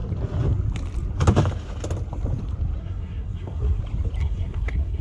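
Steady low rumble of wind and water around a small fishing boat on the open sea, with a few brief handling knocks; the strongest knock comes about a second in.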